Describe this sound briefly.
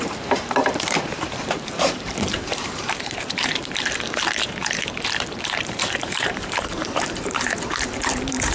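Landseer Newfoundland puppy chewing and crunching a raw chicken leg, bone and all, with wet gnawing and many sharp crunches.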